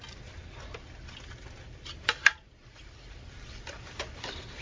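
Plastic yogurt cup and its muesli topping compartment being handled: small rustles and clicks, with two sharp plastic clicks a little over one and a half seconds in, as the crunchy topping is tipped into the yogurt. A steady low rumble runs underneath.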